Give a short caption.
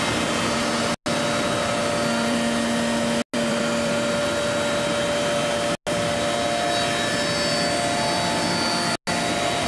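Intorex CNC wood lathe running as its cutter shapes a square wooden blank into a curved chair leg.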